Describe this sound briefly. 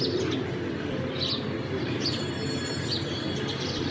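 Birds chirping in quick, short high notes throughout, over the low cooing of domestic pigeons.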